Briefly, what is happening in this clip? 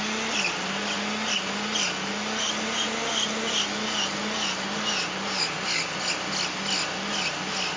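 Dremel rotary tool on a flexible shaft texturing wood.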